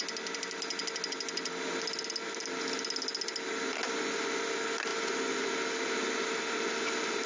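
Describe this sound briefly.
Hammer tapping a deep socket to drive core plugs into a Duramax LLY cylinder head.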